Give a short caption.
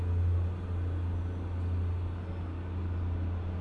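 Electric freight locomotives running through the station, heard as a steady low hum.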